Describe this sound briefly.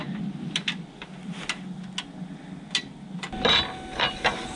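Light clicks and ticks of a steel tape measure being handled against a window frame.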